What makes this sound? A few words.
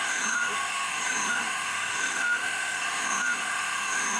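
CNC router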